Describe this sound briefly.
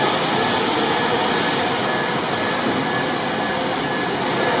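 Steady whirring noise of automated warehouse machinery, a pallet stacker and its conveyors running, with a few faint steady tones over it at an unchanging level.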